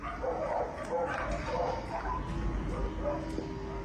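A dog eating a mix of dry and wet food from a ceramic bowl: irregular chewing and mouth noises with a few small clicks.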